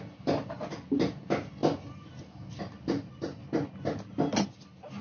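A knife blade scraping and shaving the edge of a fiber shoe sole in a quick, uneven series of short strokes, about three a second.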